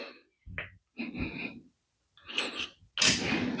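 A few faint, short sucking noises from a syringe drawing through thin tubing as the RC excavator's hydraulic oil tank runs nearly dry, with a louder rush near the end.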